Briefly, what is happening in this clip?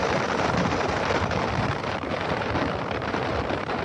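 Freight train of hopper and tank cars rolling past: a steady, dense rumble of wheels on the rails.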